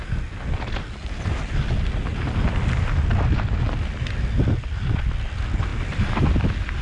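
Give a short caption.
Wind buffeting a GoPro's microphone as a mountain bike descends a bumpy dirt trail, a steady low rumble. Frequent small knocks and rattles from the bike running over the rough ground.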